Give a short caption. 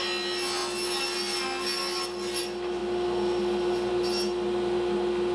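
Table saw running steadily with a constant hum while its blade rips a thin plywood sheet into 3-inch strips.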